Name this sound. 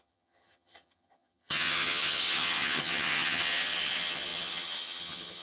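CO2 inflator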